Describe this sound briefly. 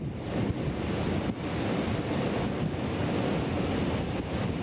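Tropical-storm-force winds of Hurricane Iselle blowing in a continuous rush, with heavy wind noise buffeting the microphone.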